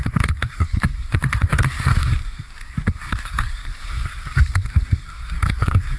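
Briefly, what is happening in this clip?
Skis scraping and chattering over packed snow while skiing downhill, with wind rumbling on a helmet-mounted camera. The noise comes in uneven surges full of sharp scrapes.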